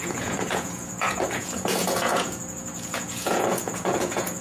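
Handling noises from working on a piston: a few short bursts of rustling, scraping and light clattering, the loudest about two seconds in, over a steady high-pitched tone.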